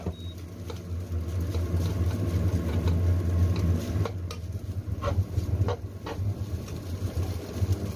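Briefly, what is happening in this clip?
Cooked rice being broken up and stirred by hand in a nonstick frying pan: soft rustling with scattered light clicks, over a steady low hum.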